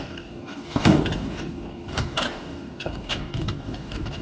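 Heavy thuds of a large tire and wheel being kicked to work it loose from the hub: two hard knocks about a second apart near the start, then a few lighter knocks. A steady hum runs underneath.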